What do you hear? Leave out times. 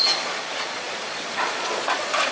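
Five-week-old Tervueren puppies giving a few short whimpers and yips while they play, with scattered sharp knocks and clatters of loose wooden boards on paving as they climb and step on them.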